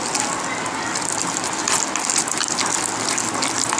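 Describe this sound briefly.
Wet squelching and slapping of a hand beating thick ground urad dal (biuli dal) batter in a glass bowl.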